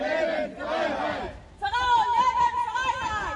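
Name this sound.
crowd chanting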